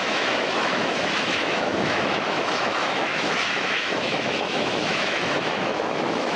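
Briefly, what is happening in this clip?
Twin jet engines of a Boeing 737 running loud and steady during the landing rollout, the sound of reverse thrust slowing the airliner on the runway.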